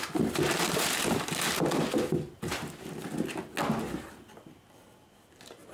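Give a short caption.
Wrapping paper being ripped and crumpled off a gift box in quick, irregular tears for most of the stretch.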